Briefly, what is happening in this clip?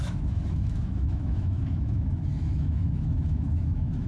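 East German-built EL2 electric locomotive sounding its horn.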